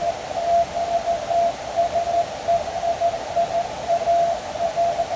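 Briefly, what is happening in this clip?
Weak Morse code (CW) signal from the station LZ1DX calling CQ on the 23 cm band (1296 MHz), heard as one tone of about 700 Hz keyed on and off. It comes through a Kenwood transceiver's 500 Hz filter over a narrow band of receiver hiss.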